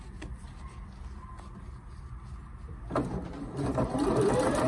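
Janome 1030MX computerized sewing machine stitching a zipper into fabric. After a quiet start and a single click a little past two and a half seconds in, the motor speeds up with a rising whine and runs steadily at speed.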